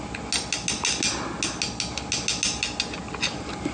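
A quick, irregular run of light clicks and clinks, about fifteen in three seconds: a glass hot sauce bottle shaken and tapped against a metal spoon to work a thick sauce out.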